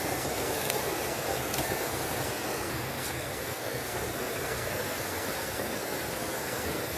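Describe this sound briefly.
Shallow rocky stream running over stones, a steady rush of water.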